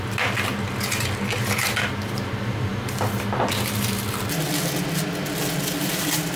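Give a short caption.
Unboxing handling noises.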